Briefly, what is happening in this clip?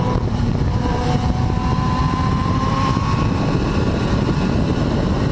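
Suzuki GSX-R1000 K4's inline-four engine heard onboard at track speed under heavy wind rush on the microphone.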